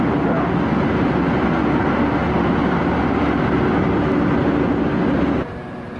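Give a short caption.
Steady running noise inside a moving light-rail train: a continuous rumble and rolling rush.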